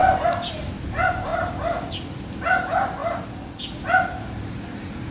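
A small dog yapping faintly in short runs of three or four quick yaps, with pauses between the runs.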